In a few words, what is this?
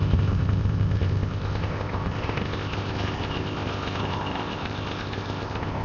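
motorcycle engine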